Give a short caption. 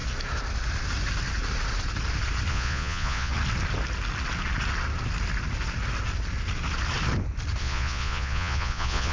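Steady, loud wind rush buffeting the microphone, with three brief dips in level.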